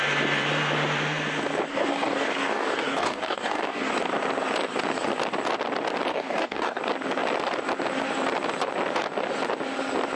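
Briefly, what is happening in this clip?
Jet engines of a Boeing 777-300ER running at taxi power: a steady whine with thin high tones.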